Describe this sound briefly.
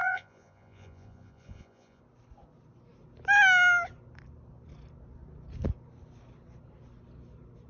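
A domestic cat meowing.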